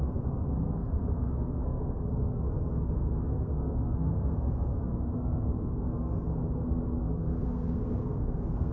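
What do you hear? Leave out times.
Old Town ePDL kayak's electric drive motor running with a steady hum, its pitch wavering slightly.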